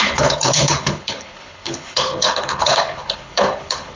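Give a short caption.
Small steel parts of a 1930s Remie Scout portable typewriter's carriage clicking and clattering as they are handled and fitted by hand.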